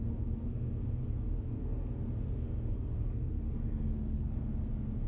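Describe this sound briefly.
Strong wind buffeting the microphone.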